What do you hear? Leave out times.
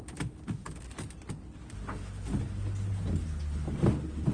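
Carpet pieces being handled and fitted into a car's floor.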